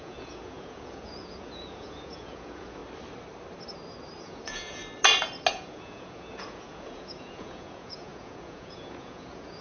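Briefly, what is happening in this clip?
Wire whisk beating a liquid egg and butter mixture in a stainless steel bowl.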